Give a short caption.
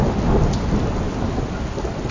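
Heavy rain fading in.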